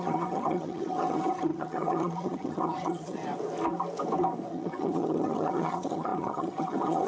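Water sloshing and gurgling around a small boat's hull, with a steady low hum underneath.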